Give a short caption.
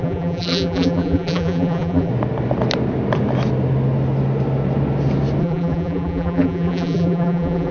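SsangYong Torres's 1.5-litre turbo petrol engine and road noise heard from inside the cabin while the car accelerates gently from about 20 to 45 km/h, the Aisin six-speed automatic upshifting into fourth. The low engine hum steps in pitch a few times.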